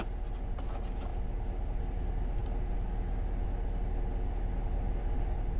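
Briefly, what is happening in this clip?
Vehicle engine idling steadily.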